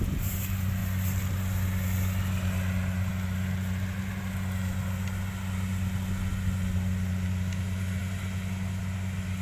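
Engine of a tracked rice-transport carrier running steadily with an even, low hum.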